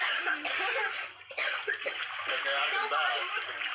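Water splashing and sloshing in an inflatable kiddie pool as several people move about in it, with voices talking and calling out over it throughout. A sharp splash or knock comes about one and a half seconds in.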